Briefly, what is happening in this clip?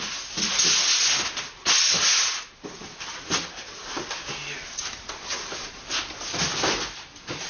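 Cardboard packaging being handled and moved: rustling, scraping and scattered knocks.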